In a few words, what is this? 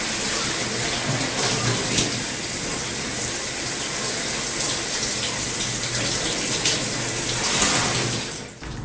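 shower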